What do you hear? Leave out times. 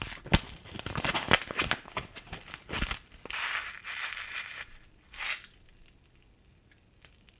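Pop Rocks candy packet crinkled and torn open close to the microphone.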